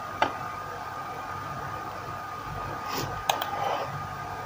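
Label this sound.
computer mouse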